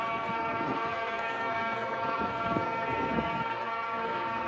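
A steady machine hum made of several fixed tones that never change pitch, with soft, irregular low thumps now and then.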